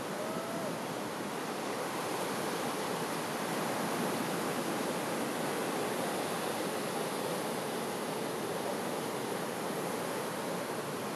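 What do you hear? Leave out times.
Heavy storm-swell surf breaking and washing up the beach in a continuous rush of water, swelling and easing as the waves come in.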